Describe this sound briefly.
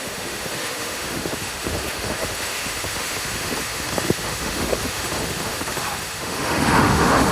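Small sea waves splashing and washing over a large plastic pipe lying in the shallows, with wind buffeting the microphone.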